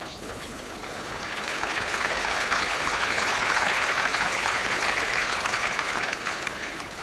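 Audience applauding: many fast overlapping claps that swell over a couple of seconds and die away near the end.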